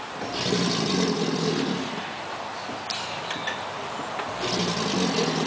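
American alligator bellowing twice, each bellow a low roar of about a second and a half, a few seconds apart: a male's territorial call.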